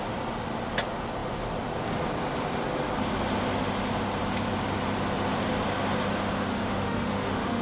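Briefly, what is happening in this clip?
Engine and road noise inside a moving semi-truck's cab: a steady drone.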